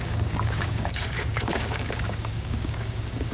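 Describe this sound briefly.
Juice poured from a plastic bottle into a plastic cooler, splashing over the tubs of sherbet inside, over a steady low hum.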